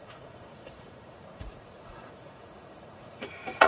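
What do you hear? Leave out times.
Bamboo poles knocking and clacking as they are fitted into the posts of a bamboo bed frame.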